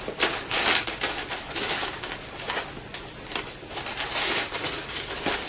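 Tissue paper being unfolded and pulled back from around a gift-boxed keychain, rustling and crinkling in a run of irregular short crackles.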